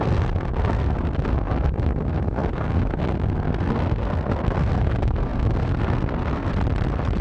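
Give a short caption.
Steady wind rush on the microphone of a scooter being ridden at cruising speed, with the Vespa GTS 300's engine and road noise blended underneath.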